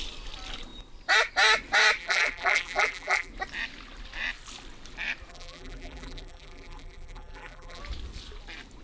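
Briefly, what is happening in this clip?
Duck quacking.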